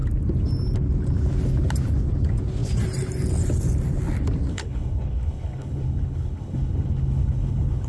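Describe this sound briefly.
Steady low hum on a fishing boat.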